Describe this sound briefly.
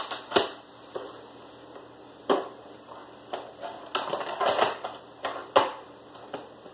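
A VHS cassette and its plastic clamshell case handled on a countertop: a string of sharp hard-plastic clicks and knocks, irregularly spaced.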